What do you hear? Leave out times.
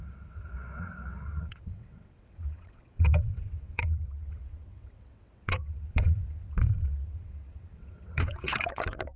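A TROP Mk-II baited camera rig being lowered into the sea: water sloshing against the camera housing with scattered knocks and a low rumble.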